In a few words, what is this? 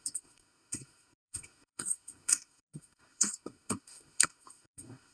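computer clicks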